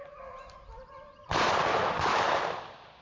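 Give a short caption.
Hunting dogs baying with long, held cries.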